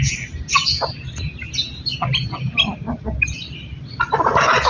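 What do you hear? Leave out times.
Chickens clucking while foraging, mixed with many short, high chirps.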